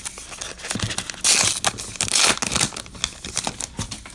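A trading card pack's wrapper being torn open and crinkled by hand, in quick crackles with two louder rips about halfway through.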